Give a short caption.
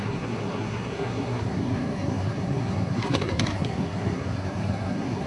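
A military vehicle's engine running with road noise as it drives.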